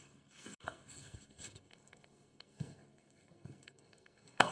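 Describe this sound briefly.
Kitchen knife chopping a hot pepper on a wooden cutting board.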